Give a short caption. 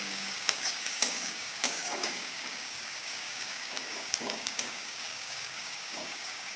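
Sliced onions sizzling in hot oil in a kadhai, browning, with a steady hiss.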